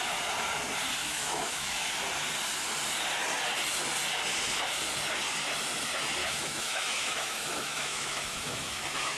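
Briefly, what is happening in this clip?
High-pressure washer jet blasting water and dried mud off a Ford truck's cab, wheel and steps: a loud, steady hiss and spatter over a steady low hum.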